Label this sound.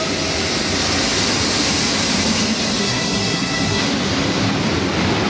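freight train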